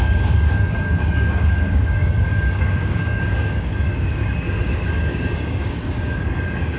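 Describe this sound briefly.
Double-stack container well cars of a CN freight train rolling past: a steady, loud low rumble of steel wheels on rail, with a steady high-pitched tone running over it.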